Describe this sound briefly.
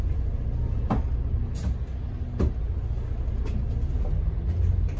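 London double-decker bus heard from its upper deck: a steady engine and road rumble.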